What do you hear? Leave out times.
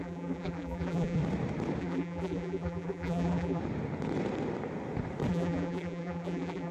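Fireworks display.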